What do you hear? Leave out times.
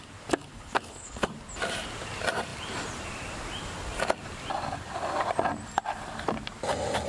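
A run of sharp wooden snaps and knocks at irregular intervals, as of sticks and kindling being broken and handled.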